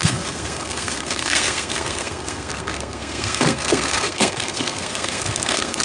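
Clear plastic bag holding metal hose clamps crinkling as it is picked up and handled, with a few sharper clicks, the loudest about three and a half seconds in.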